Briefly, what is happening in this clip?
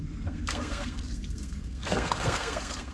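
Water splashing in two bursts over a steady low rumble: a hooked fish thrashing at the surface as it is reeled to the boat.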